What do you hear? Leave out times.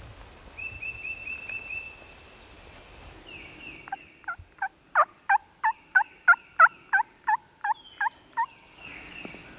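Wild turkey gobbling at dawn.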